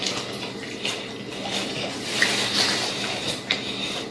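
Close-miked chewing of fries, with wet mouth smacks and small clicks at irregular intervals.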